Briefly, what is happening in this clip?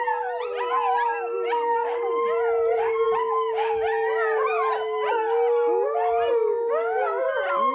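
Volga Wolfhound howling: long, steady howls held on one pitch with a brief dip between them.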